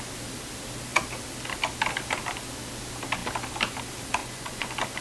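Computer keyboard being typed on: irregular keystroke clicks in short quick runs with brief gaps between them, over a faint steady low hum.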